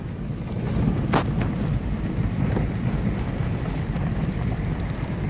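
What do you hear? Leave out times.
A car driving on a dirt road, heard from inside the cabin: a steady low rumble of engine and tyres.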